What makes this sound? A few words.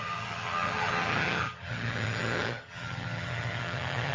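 hum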